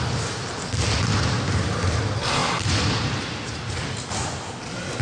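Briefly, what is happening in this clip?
Basketballs bouncing on a gym's hardwood floor, many overlapping thumps echoing in the hall.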